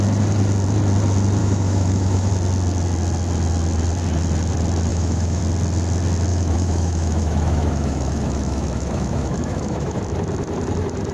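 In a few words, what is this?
motorcycle engine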